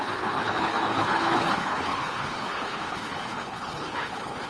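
Highway traffic noise heard from a moving motorcycle: a steady rush of wind and road noise, with a vehicle engine's steady hum that fades out about one and a half seconds in.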